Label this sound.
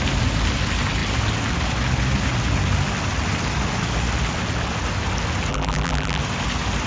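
fountain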